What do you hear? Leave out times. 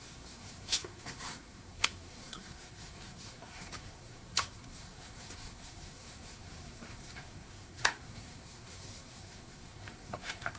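Pita dough being rolled out and pressed by hand on a wooden board with a wooden rolling pin: soft rubbing and scraping, broken by a handful of sharp knocks, over a steady low hum.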